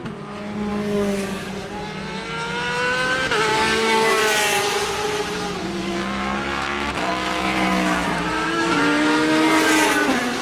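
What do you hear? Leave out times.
Endurance race cars passing one after another on the circuit, their engine notes climbing in pitch and dropping back several times as they accelerate, each swelling and fading as it goes by.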